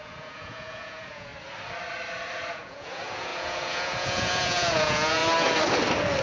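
Racing snowmobiles at full throttle on a snow drag strip, engine pitch climbing as they accelerate. About two and a half seconds in, one sled comes up louder and passes close with a hiss of snow spray, its pitch dropping as it goes by near the end.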